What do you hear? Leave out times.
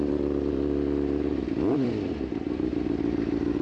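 Honda CBR600RR's inline-four engine running while the bike is ridden, its pitch rising and falling slowly with the throttle.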